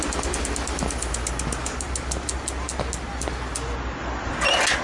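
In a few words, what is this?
bicycle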